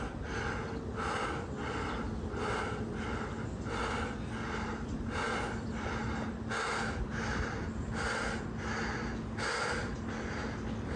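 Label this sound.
breathing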